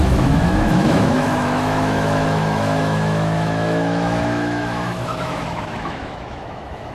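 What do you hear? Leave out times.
Car engine revving hard.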